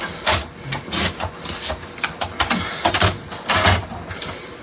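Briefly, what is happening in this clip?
Clicks and light clatter of a paper trimmer's blade carriage and cardstock pieces being handled and laid down on the trimmer.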